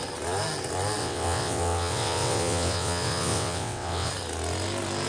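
Gas string trimmer engine running while cutting grass, its pitch wavering up and down as the throttle is worked.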